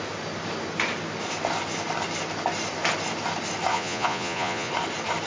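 A kitchen knife slicing raw meat on a bamboo cutting board: short, irregular taps and scrapes of the blade against the wood, starting about half a second in.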